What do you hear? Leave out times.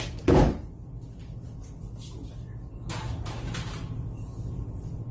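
A few knocks and clicks.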